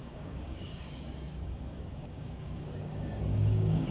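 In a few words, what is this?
vehicle engine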